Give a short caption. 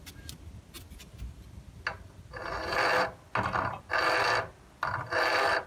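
A hand file rasping across the forged steel head of an Estwing claw hammer to take off rust and imperfections.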